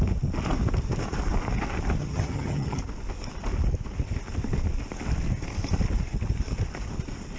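Mountain bike riding fast down a frozen, snow-dusted trail: continuous rattling and knocking of the bike and a loosely mounted, very rattley GoPro over the rough icy ground, with wind rushing on the microphone.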